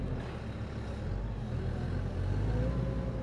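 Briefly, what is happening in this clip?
Geoprobe 8040DT drill rig's engine and hydraulics running steadily.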